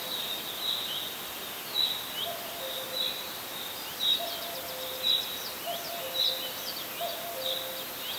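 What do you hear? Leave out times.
Forest birdsong.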